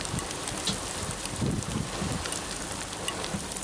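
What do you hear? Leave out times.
Rain falling steadily in a thunderstorm, with scattered low rumbles and thumps.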